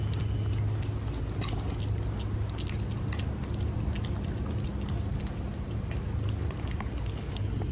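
Kittens eating shredded wet cat food: many soft, irregular chewing and smacking clicks over a low steady hum.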